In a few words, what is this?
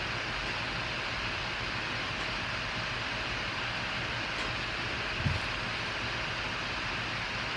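room tone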